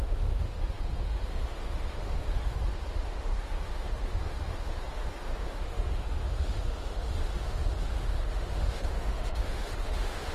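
Ocean surf breaking and washing up the beach in a steady wash, with wind buffeting the microphone in a heavy low rumble.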